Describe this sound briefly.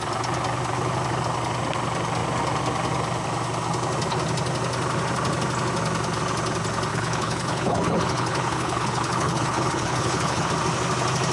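Small boat's outboard motor running steadily at low, idling speed.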